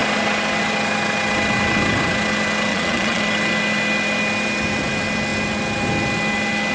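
Steady engine drone and hiss from a helicopter, with a constant hum that does not change.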